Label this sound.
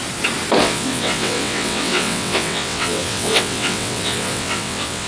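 clock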